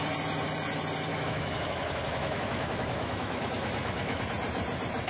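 Lanz Bulldog tractor's single-cylinder two-stroke hot-bulb engine running steadily, freshly started with a shotgun-cartridge starter.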